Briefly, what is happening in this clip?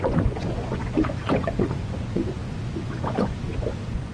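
Small waves lapping and slapping irregularly against the side of an aluminum fishing boat, over a steady low hum.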